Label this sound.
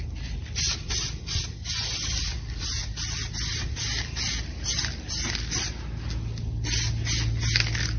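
spray can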